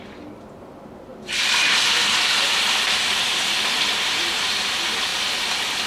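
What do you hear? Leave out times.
Fish laid into a hot frying pan.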